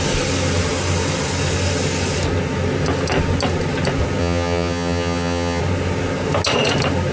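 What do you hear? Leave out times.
Steady low hum of a kitchen with pots on a gas stove, broken by scattered clinks of pots and utensils.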